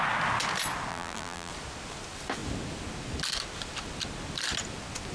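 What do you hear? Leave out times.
A single shot from a 1918 Gewehr 98 Mauser bolt-action rifle in 8x57mm.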